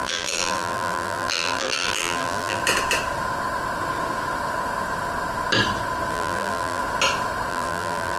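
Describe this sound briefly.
Metal spoon and ladle clinking against a steel pot and a china plate while rice is dished out.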